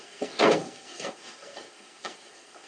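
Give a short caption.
A large plywood sheet being shifted and set onto a wooden bed-platform frame.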